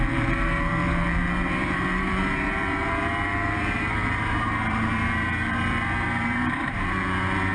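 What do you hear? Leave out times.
Race car engine, a Mazda RX-7 rotary in IT7 trim, running hard at high revs.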